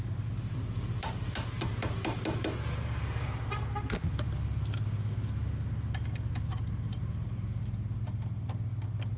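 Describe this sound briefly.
Scattered metallic clicks and clinks of a Buell XB rear footpeg's retaining clip and pin being worked off by hand.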